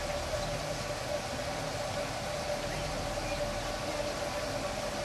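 A steady machine hum, with a constant mid-pitched tone over a low rumble.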